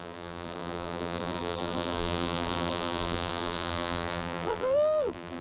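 Lake surf breaking and washing over a rocky shore, with wind buffeting the microphone; the wash swells during the first second and then holds steady.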